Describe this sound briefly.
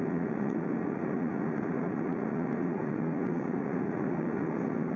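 Steady engine and airflow noise inside the cabin of an Airbus A330 airliner in flight during the climb-out. It is an even, unbroken rumble with no changes in level.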